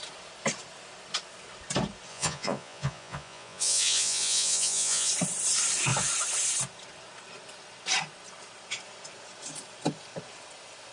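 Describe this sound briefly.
Wet slaps and knocks of a large whole fish being handled and turned on a cutting tray by rubber-gloved hands.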